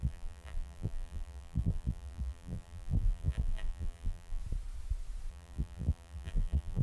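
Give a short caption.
Kitchen knife cutting a raw potato into wedges on a ceramic plate.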